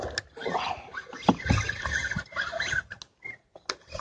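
Spinning fishing reel being cranked in uneven spurts, its gears whirring, with sharp clicks and knocks from handling the rod and reel.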